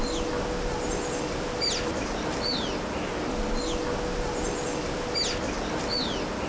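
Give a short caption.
Small birds chirping.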